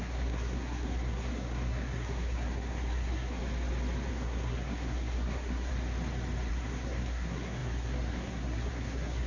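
Aquarium pump running with a steady low hum under an even hiss.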